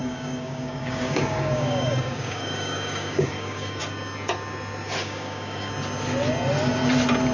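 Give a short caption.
Wood lathe running with a steady motor hum while a gouge cuts the spinning spindle blank.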